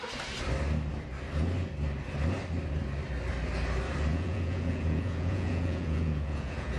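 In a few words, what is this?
car engine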